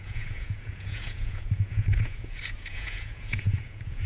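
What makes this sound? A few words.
skis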